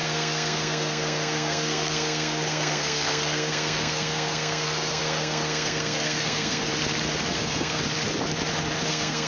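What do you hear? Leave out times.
Longboat's outboard motor running steadily under way, with the rush of river water and wind on the microphone.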